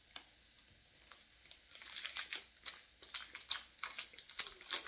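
Plastic granola bar wrapper crinkling as it is torn open by hand: a few faint crackles at first, then a dense run of crinkling from about two seconds in.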